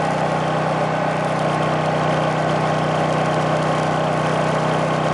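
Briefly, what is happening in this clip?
Stick-welding arc crackling and sizzling steadily as a 3/32 rod is run along the steel drum of a concrete mixer, throwing sparks. Under it.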